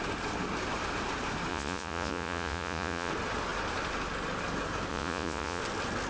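Boat engine running steadily under a constant rush of wind and water noise.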